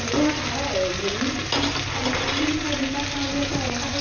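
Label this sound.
deep frying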